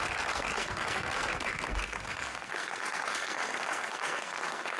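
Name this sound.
applause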